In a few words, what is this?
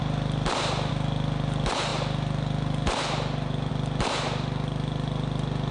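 gunshot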